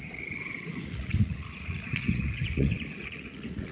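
Gusty wind buffeting the microphone in irregular low rumbles, strongest through the middle, while birds chirp and call above it.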